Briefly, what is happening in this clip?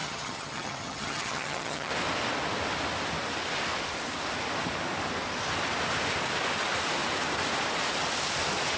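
Ocean surf: waves breaking and washing up a beach.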